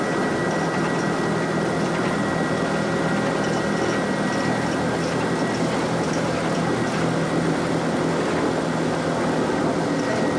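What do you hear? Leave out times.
Steady drone of an SR.N4 hovercraft under way, heard inside its flight deck: its four Rolls-Royce Marine Proteus gas turbines driving the propellers and lift fans, a thin high whine over a low hum.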